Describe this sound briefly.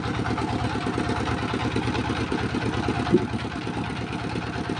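Single-cylinder horizontal diesel engine running steadily with a rapid, even firing pulse, driving the sawmill.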